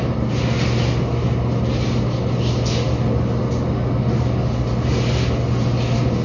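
A steady low machine hum, with soft hissing strokes now and then as hands scrub soap-lathered skin.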